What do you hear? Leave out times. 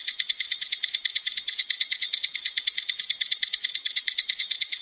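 Stopwatch ticking.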